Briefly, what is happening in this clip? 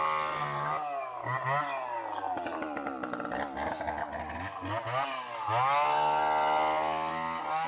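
Echo 452VL two-stroke chainsaw revving up and down again and again as it cuts into dry branches, its pitch rising and falling many times. The engine runs well, but the chain is worn and a little dull.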